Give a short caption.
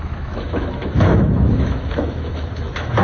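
Diesel engine of heavy earthmoving machinery running steadily, with loud metallic clanks and bangs at irregular intervals.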